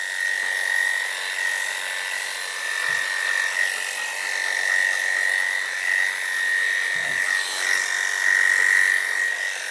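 Electric grooming clippers running with a steady high buzz as the blade shaves a standard poodle's coat close to the skin. Two soft low knocks come about three and seven seconds in.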